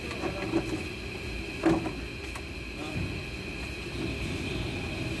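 A sharp knock about one and a half seconds in and a few lighter knocks near the start, over a steady mechanical hum.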